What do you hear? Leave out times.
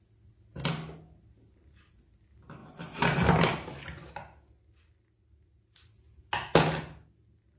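Handling noises from working on a cooler fan motor.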